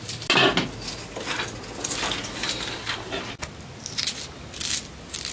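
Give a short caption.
Stainless steel bowls and a kitchen knife clinking and clattering in irregular knocks.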